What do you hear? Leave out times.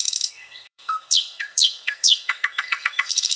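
Common nightingale singing: about five phrases with short pauses between them. Each phrase mixes sharp varied notes, fast trills of one repeated note and harsh buzzy rattles.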